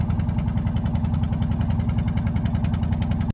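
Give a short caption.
Wooden fishing boat's engine running steadily under way with a fast, even pulse.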